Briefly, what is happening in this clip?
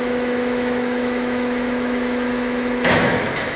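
Steady machine hum from a heavy hub turner's drive as it rotates a wind-turbine hub: a low tone with its octave above.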